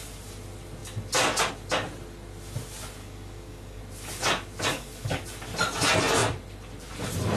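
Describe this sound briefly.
Kitchen cupboard doors opening and closing amid scattered knocks and clatters.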